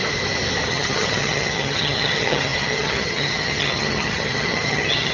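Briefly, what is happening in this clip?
Steady chorus of insects: several constant high-pitched drones over a hiss.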